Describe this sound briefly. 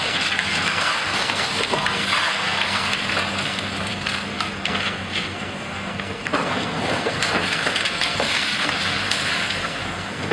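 High-reach demolition excavator's crusher jaws breaking into a concrete office block: continuous cracking, crunching and clattering of breaking concrete, glass and falling rubble, with the machine's engine humming underneath.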